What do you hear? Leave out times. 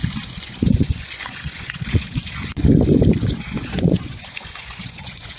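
Water from a garden hose running and splashing onto a horse's lower leg and the grass beneath, with a few low thumps of handling noise.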